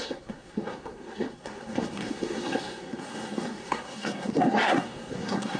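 Holdall bags handled on a wooden table: fabric rustling and scraping, with a zip pulled once about four and a half seconds in as the loudest sound.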